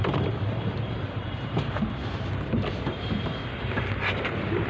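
Scattered knocks and clunks of someone climbing into a mini truck's cab and settling at the wheel, over a steady low hum.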